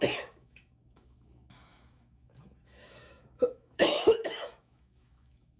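A woman in a coughing fit: two hard coughs at the start, a couple of seconds of quieter breathing and throat noises, then another burst of several coughs about three and a half seconds in.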